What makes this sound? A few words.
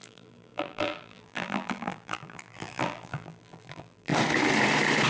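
food processor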